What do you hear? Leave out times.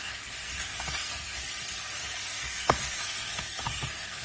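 Pork ribs sizzling in a fish-sauce glaze in a nonstick frying pan as they are stirred and turned with chopsticks and a spatula, with scattered clicks and knocks of the utensils against the pan. The sauce is being cooked down until the liquid is gone.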